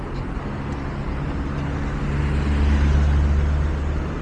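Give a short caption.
City road traffic: a steady wash of vehicles passing on the road alongside.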